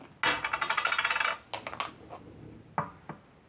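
Hard vitamin C tablets rattling inside their plastic tube as it is shaken for about a second, followed by a few light clicks and taps as a tablet comes out.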